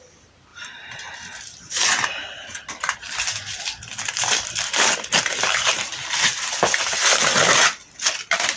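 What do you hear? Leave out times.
Easter egg wrapping being handled, crinkled and torn in long stretches of rustling.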